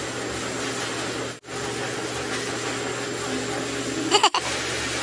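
Pet blow dryer running steadily, blowing air through its hoses to dry a wet puppy's coat. A short high squeak falls in pitch just after the start, and the blower sound cuts out briefly twice.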